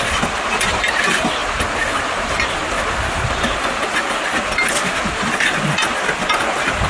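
Small wet pebbles clicking against each other and the wire-mesh sieve as fingers pick through the gravel, hand-sorting it for gemstones. The clicks come at irregular intervals, a dozen or so, over the faint steady hiss of the river.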